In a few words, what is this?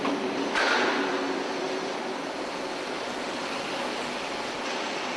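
train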